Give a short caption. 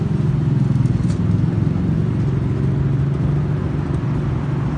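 A steady low mechanical hum.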